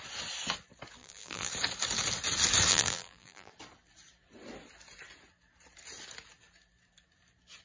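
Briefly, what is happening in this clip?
Paper and cardboard being handled.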